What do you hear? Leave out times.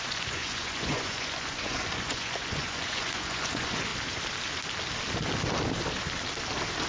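Onions and sausage slices frying in oil in a camp pan, a steady sizzle with small crackling pops.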